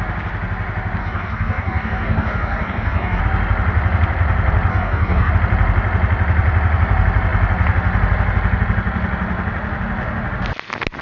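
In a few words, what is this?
motorcycle engine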